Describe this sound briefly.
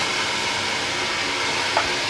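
Steady rushing hiss from a hot metal steamer pot, with a few light metal knocks.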